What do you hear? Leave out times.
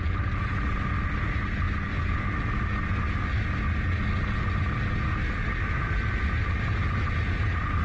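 Snowmobile engine running under way, heard from the rider's seat.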